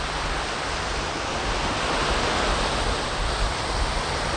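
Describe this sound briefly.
Surf washing on the beach, swelling and easing in slow surges, with wind buffeting the microphone.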